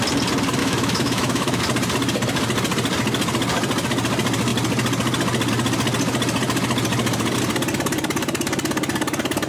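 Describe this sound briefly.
The 1907 Fiat 130 HP Grand Prix car's 16-litre four-cylinder engine running, loud and steady with close-spaced firing beats.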